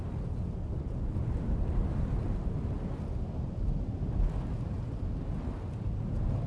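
Thunderstorm ambience: a steady low rumble of wind and rolling thunder, with no sharp thunderclap.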